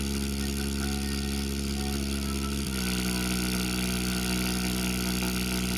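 Bare 4-inch subwoofer driver on a TDA7388 amplifier playing a steady, deep bass drone with many buzzing overtones. The drone steps to a slightly lower pitch about two and a half seconds in.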